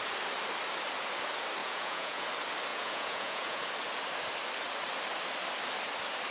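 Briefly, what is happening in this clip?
Mountain stream cascading over rocks: a steady, loud rush of white water.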